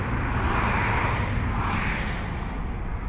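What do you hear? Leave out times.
Cars and pickups passing on a highway: tyre and road noise swelling and fading several times over a steady low rumble.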